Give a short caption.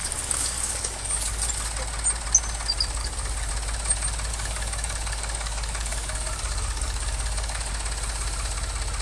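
David Brown 780 tractor's diesel engine running while it works a front-loader bale squeeze.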